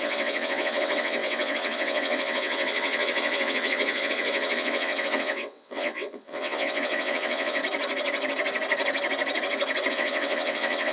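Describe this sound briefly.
Diamond whetstone on a guided knife sharpener rasping along a steel steak-knife blade: a steady, unbroken grinding with no gaps between strokes.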